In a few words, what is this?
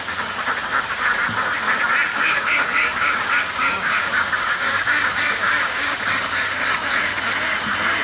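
duck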